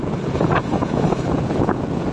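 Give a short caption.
Motorcycle riding along at steady speed: the engine runs steadily under the noise of wind buffeting the microphone, with frequent short gusts.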